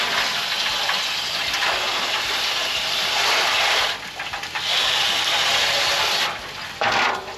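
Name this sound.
pouring water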